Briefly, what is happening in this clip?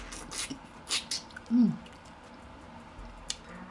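Close-miked eating sounds.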